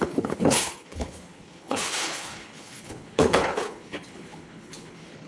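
Unpacking noises: cardboard boxes and packing rustling and scraping, with knocks from the press brake's black steel stand parts being moved. The loudest is one clunk about three and a half seconds in.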